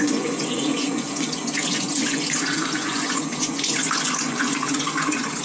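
Water running from a bath tap, with irregular splashes as handfuls of water are scooped up and splashed onto the face to rinse it.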